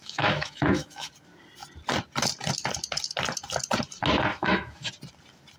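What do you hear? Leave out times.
A deck of tarot cards being shuffled by hand.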